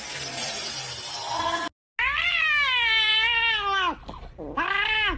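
Domestic cats: a hissing noise, then after a short break two drawn-out cat yowls, the first long with a wavering pitch and the second shorter.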